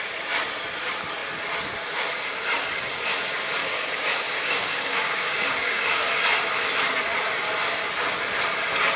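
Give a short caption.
Southern Railway Lord Nelson class No. 850, a four-cylinder 4-6-0 steam locomotive, hissing steam as it moves off slowly.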